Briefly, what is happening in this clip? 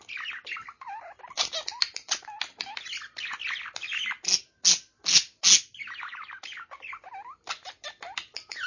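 Budgerigars chattering and warbling continuously to a mirror.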